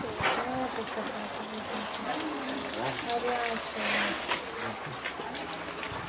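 Water from a garden hose spraying in a steady hiss onto bears and the floor of their cage, with voices talking in the background.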